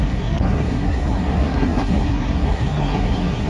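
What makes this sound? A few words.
vehicle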